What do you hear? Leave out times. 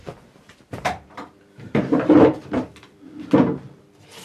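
A few short thumps and rustles.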